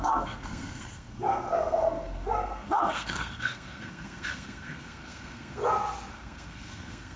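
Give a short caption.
A dog barking repeatedly at a gate: sharp single barks and quick pairs.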